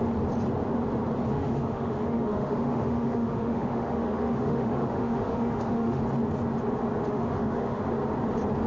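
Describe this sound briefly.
Scion tC cabin noise while driving.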